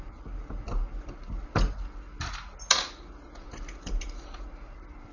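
Irregular clicks and taps of a screwdriver on the metal screw terminals of a small control transformer as the primary terminal screws are loosened, the sharpest clicks about one and a half and two and a half seconds in.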